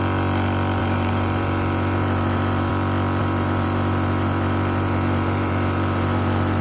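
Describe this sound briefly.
Aceeagle electric high-pressure PCP air compressor running steadily and smoothly while filling an empty aluminium air bottle, an even hum that holds one pitch throughout.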